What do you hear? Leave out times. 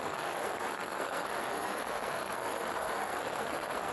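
Steady rush of airflow and propeller noise from an FPV Raptor 1600mm foam RC plane in level cruising flight, picked up by its onboard camera. A thin, steady high whine sits above the rush.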